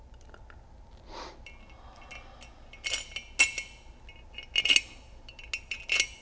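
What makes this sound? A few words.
metal bolts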